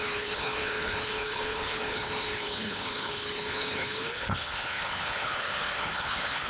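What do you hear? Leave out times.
An angle grinder with a sanding disc and a bench-grinder wire brush both running against the lip of an aluminium scooter wheel rim, smoothing the bead seat that tyre sealant has corroded so the new tyre will not leak air. A steady motor whine over a grinding hiss, wavering up in pitch a few times.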